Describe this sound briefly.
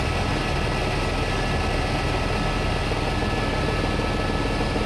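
Steady in-flight noise heard from inside an aircraft cabin.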